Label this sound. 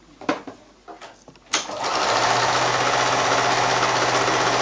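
sewing machine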